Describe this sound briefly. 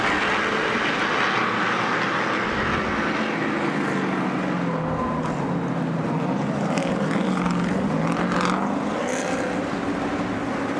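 Stadium Super Truck engines running on track, their pitch rising and falling as the drivers work the throttle through the corners.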